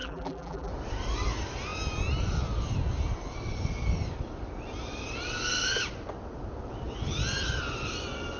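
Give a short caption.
FPV quadcopter's brushless motors whining.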